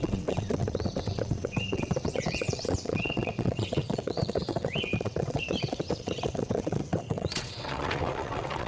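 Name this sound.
horse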